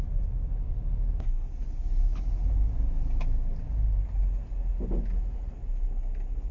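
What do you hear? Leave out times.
Volvo D13 truck diesel running with a steady low rumble, heard from inside the cab.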